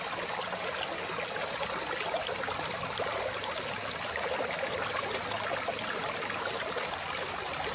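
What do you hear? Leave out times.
Mountain stream water flowing steadily, an even rushing sound with no breaks.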